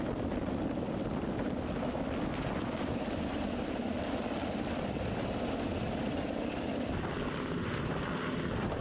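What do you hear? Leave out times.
Sikorsky UH-60 Black Hawk hovering low, its twin-turboshaft engines and rotors making a steady, loud helicopter noise.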